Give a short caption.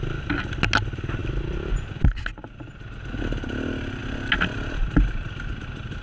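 Enduro dirt bike's engine running at a steady pace as the bike rides over a rough, rutted trail, with sharp knocks and clatter from the bike jolting over roots and ruts.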